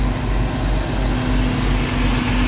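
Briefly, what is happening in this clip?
Diesel fire engines and a ladder truck driving slowly past in procession, engines running and growing louder as they come close.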